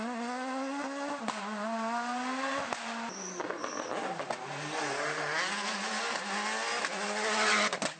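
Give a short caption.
Rally car engines revving hard and dropping in steps through gear changes as the cars pass one after another through corners, with tyre squeal and sharp cracks over the engine note.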